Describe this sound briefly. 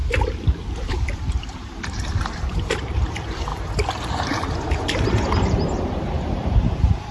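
River water lapping and trickling against a kayak's hull as it drifts downstream, with scattered drips and small splashes.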